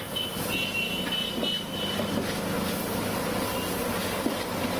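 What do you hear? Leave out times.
A long metal stirrer scraping and churning thick masala in a large aluminium pot, over a steady background rumble.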